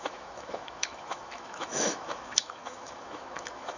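Small crisp snaps and clicks, one or two a second, of fresh leafy green shoots being torn and snapped apart by hand, mixed with close-up chewing. There is a louder crunch about two seconds in.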